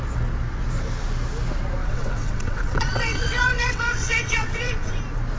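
Steady low hum inside a passenger rail car standing at a station. A voice speaks briefly from about three seconds in.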